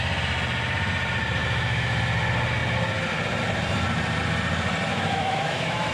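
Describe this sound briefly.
Cordless drill running steadily with a hole saw grinding into the drywall ceiling, its motor note shifting a little as it bears down. The cut is slow because the hole saw isn't carbide.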